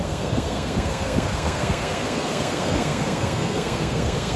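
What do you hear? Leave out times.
Ocean surf breaking and washing up the shallow beach in a steady wash, with wind buffeting the microphone.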